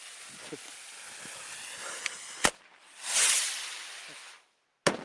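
Fireworks going off: a steady spark hiss, a sharp bang a little under three seconds in, then a loud rushing whoosh that swells and fades over about a second and a half, and another sharp bang near the end. This is a failed launch: the rocket did not climb and went off too early.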